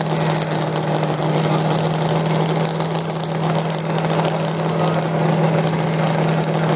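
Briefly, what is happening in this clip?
Dragster's supercharged V8 idling steadily, with a low, even hum that holds the same pitch throughout.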